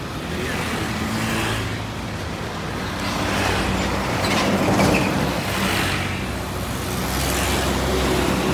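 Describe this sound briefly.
Road traffic passing close: motor scooters, cars and a truck drive by one after another, their engines swelling and fading with each pass over a steady low hum.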